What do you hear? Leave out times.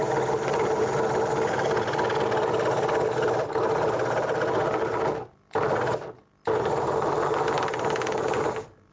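Craftsman 22-inch scroll saw running, its blade cutting a small board.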